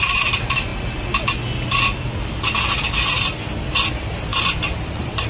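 Steel ladle scraping and clinking in repeated strokes on a large flat iron griddle (tawa) as raw egg is spread over a paratha, each stroke giving a short metallic ring, with the egg sizzling on the hot griddle underneath.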